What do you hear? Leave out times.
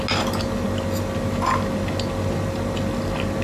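A person chewing meatballs, with scattered small clicks and taps from a metal spoon and fork working in the pan, over a faint steady hum.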